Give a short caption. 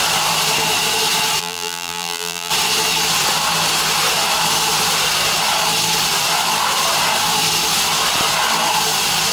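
Rotary floor buffer running with a Diamabrush diamond head, grinding hardened old carpet glue and mastic off an oak hardwood floor: a steady motor hum under a gritty hiss.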